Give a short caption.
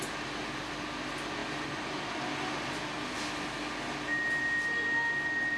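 Stockholm metro C14 train standing at a platform with its doors open: a steady low electrical hum under a general rush of noise.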